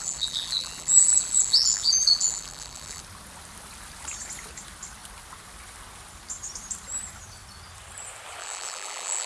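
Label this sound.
river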